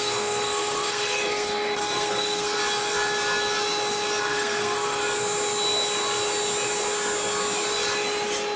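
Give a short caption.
Laguna table saw running with a steady hum, ripping a walnut board fed with a push block.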